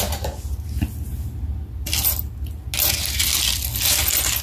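Metal costume jewelry clinking and jangling as a hand rummages through a pile of pieces on a marble tabletop: a couple of brief rattles, then a longer stretch of jangling over the last two seconds.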